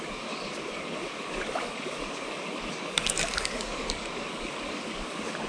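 Shallow river water running steadily, with a few faint ticks a little over two and a half seconds in.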